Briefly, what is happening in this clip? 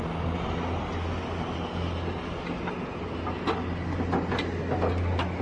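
Steady jet aircraft noise on the airport apron beside a parked Boeing 737-800: a low rumble under a faint, high, constant whine.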